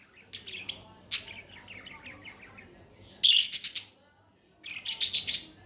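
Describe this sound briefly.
Pet budgerigars chirping.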